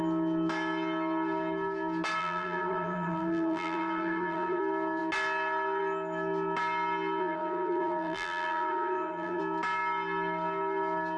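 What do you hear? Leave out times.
A large church bell swinging and ringing, heard up close in the belfry.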